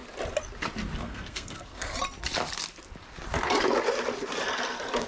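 Clicks, knocks and rattles of buckets and a feed scoop being handled, thickening into a denser rustling clatter about three seconds in.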